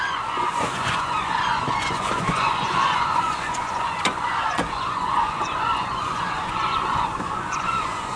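A steady chorus from a large flock of big birds calling together: many honking calls overlap without a break.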